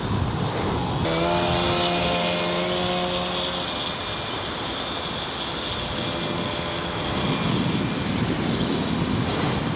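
Foam radio-controlled model plane flying overhead, its motor and propeller heard as a pitched drone that is strongest for a few seconds and then fades, with a thin high steady whine over an airy hiss.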